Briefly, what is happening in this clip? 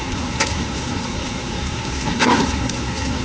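A shovel digging into damp soil.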